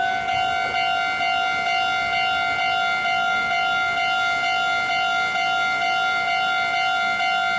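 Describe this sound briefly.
Japanese level-crossing alarm bell ringing continuously in a fast, even repeating ding.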